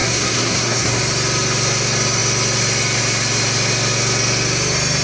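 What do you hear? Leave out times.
Portable bandsaw sawmill's engine running steadily.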